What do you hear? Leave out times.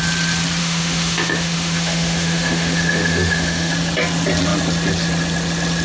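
Red spice paste sizzling as it is stir-fried in a steel wok, with a few sharp clinks of the metal spatula against the pan over a steady low hum.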